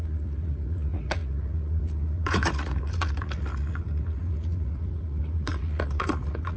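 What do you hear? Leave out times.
Scattered light clicks and rustles from fingers handling a small plastic toy figure, with a few short flurries of clicks, over a steady low hum.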